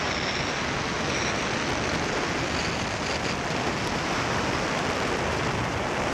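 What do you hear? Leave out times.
Bobsleigh runners hissing and scraping over the ice at high speed, with rushing wind on the sled-mounted microphone: a loud, steady rush of noise.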